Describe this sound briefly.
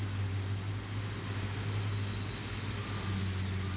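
Heavy earthmoving machine's diesel engine running steadily.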